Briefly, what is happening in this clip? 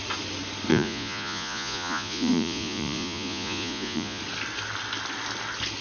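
Bathroom sink tap running steadily, water splashing into the basin for mouth rinsing after tooth- and tongue-brushing.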